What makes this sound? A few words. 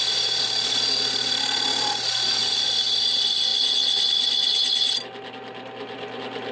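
metal lathe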